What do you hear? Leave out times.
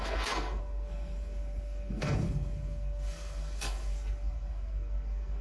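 Stainless steel clinic cage door being unlatched and swung open: a few sharp metal clicks and clanks.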